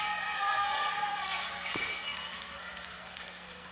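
Crowd noise in a gymnasium, a blend of many voices, fading gradually during a stoppage for free throws. A single short thump comes about two seconds in.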